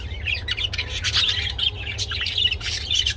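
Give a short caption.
Budgerigars chattering continuously in a fast stream of short, high chirps and warbles while a pair mates on the perch.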